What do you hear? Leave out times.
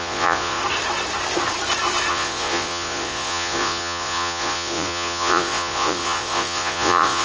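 A wire whisk scraping and tapping against an enameled cast-iron pot as flour is whisked into sizzling brown butter to make a roux. A steady sizzle runs under the quick whisk strokes.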